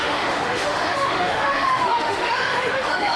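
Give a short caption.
A crowd of many voices talking at once: a steady, unbroken chatter with no single voice standing out.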